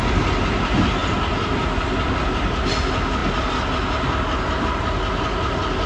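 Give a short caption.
EMD GP38 diesel locomotive running light, its engine droning steadily as it moves away, slowly fading. There are a couple of brief metallic clicks along the way.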